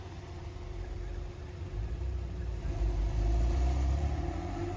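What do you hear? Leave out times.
Car engines revving in short rising and falling bursts.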